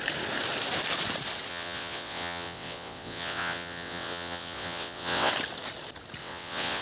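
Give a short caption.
Fern fronds and leaves rustling and brushing against the camera as it is pushed through dense undergrowth, with a few small snaps.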